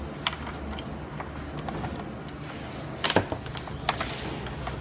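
Scattered clicks and knocks from a Makita plunge-cut track saw, not running, as it is pressed and moved by hand on its aluminium guide rail, with a small cluster of clicks a little past halfway and a sharper knock at the end. A steady low hum runs underneath.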